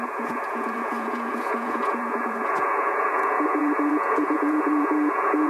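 Shortwave transceiver speaker audio on the 15-metre band: a hiss of band noise, cut off above the receiver's passband, with Morse code (CW) signals keyed as low tones. One station sends in the first half and a slightly higher-pitched one after, while the hiss grows slowly louder.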